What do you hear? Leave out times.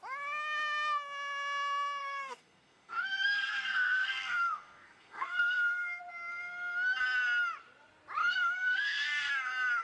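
Two tomcats in a standoff caterwauling: four long, drawn-out yowls.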